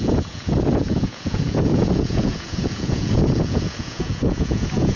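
Wind buffeting the microphone in irregular low gusts.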